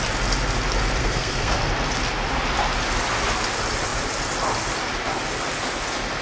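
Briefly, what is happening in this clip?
Butter sizzling on a hot iron tawa as dabeli buns toast in it, a steady hiss and crackle throughout, with a low rumble of street noise underneath.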